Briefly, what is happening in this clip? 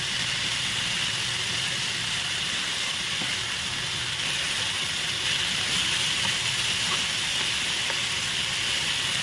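Marinated thin-sliced beef bulgogi sizzling steadily in a nonstick frying pan as it is stir-fried and turned with tongs.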